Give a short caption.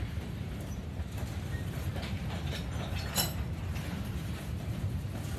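CSX freight train's covered hopper cars rolling past: a steady low rumble of steel wheels on rail.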